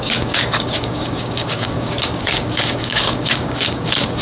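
Tarot cards being shuffled by hand: irregular sharp snaps and flicks as packets of cards are dropped and slapped together. A short flurry at the start, a pause of about a second and a half, then a quicker run of snaps.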